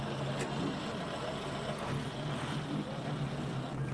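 Vintage OM racing car's engine idling steadily.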